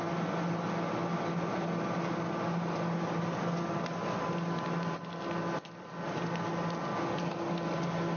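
Sega UFO Catcher claw machine running its grab cycle: a steady electric hum and motor whir with a pulsing tone, dipping briefly about five and a half seconds in.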